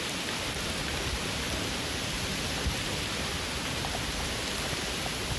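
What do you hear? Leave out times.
Heavy rain pouring steadily, a dense even hiss.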